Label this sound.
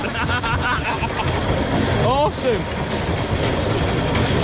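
roller coaster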